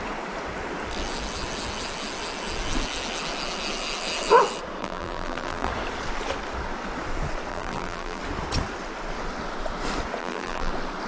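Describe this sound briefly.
A dog barking.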